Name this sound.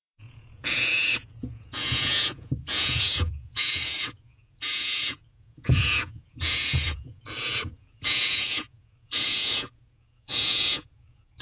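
barn owlet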